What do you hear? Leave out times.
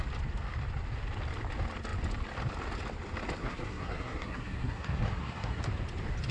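Wind buffeting the microphone and knobby mountain-bike tyres rolling over a dry dirt trail on a fast downhill run, with scattered clicks and rattles from the bike.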